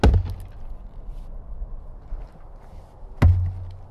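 Two axe strikes into wood, about three seconds apart, each a sharp crack with a short low thud after it, and a few lighter knocks of wood between.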